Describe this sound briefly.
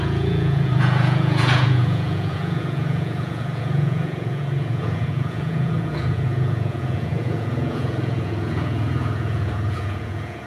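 Motorcycle engine running.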